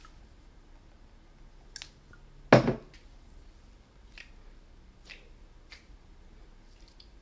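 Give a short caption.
Skincare bottles, caps and jars being handled: a few sharp clicks and knocks at irregular intervals.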